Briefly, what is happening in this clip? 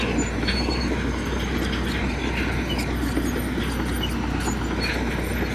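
Crawler bulldozer's diesel engine running steadily, with continuous clanking and rattling from its tracks.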